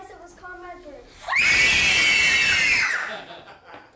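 Children on stage scream together in a loud, high-pitched shriek lasting about a second and a half, starting about one and a half seconds in. Brief children's talk comes before it.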